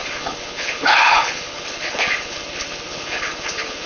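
A short, forceful exhale of effort about a second in, as a heavy barbell is lifted off the bench-press rack, followed by a few faint clicks.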